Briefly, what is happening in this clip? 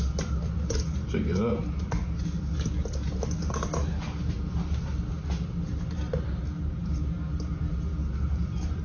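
Sauced ribs being shaken in a stainless steel mixing bowl to coat them: irregular clattering and knocking of the meat pieces against the metal, coming in two long stretches, over a steady low hum.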